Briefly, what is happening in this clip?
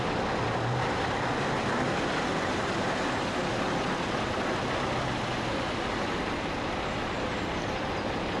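Scania V8 truck engine running at low revs.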